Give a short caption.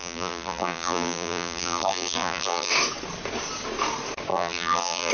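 Close-miked eating sounds: a metal spoon scooping soft purple jelly from a glass of liquid, with short clicks of the spoon against the glass and wet slurping and chewing.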